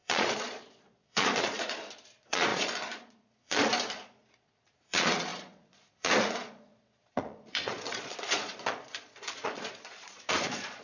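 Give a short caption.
Heavy blows on the sheet-metal chassis of a Homemaker EM930AH1 microwave.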